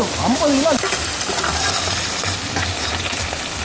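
Snakehead fish pieces sizzling in sesame oil on a large flat iron pan, a steady hiss of frying. Metal tongs click and scrape against the pan several times as the pieces are turned.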